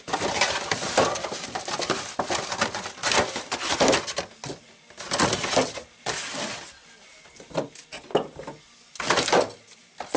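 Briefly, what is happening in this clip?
Cans and cardboard cases of canned drinks being handled, shuffled and set down on a wooden counter: irregular clatter, rustling and knocks.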